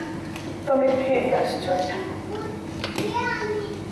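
A woman speaking dramatic stage dialogue in Odia in two phrases, with a steady low hum underneath.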